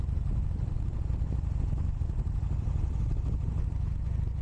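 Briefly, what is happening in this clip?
Motorcycle running at a steady pace on the road, heard as a loud, steady low rumble.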